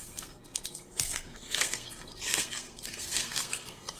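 Foil wrapper of a Pokémon card booster pack crinkling in irregular bursts as it is handled and torn open by hand.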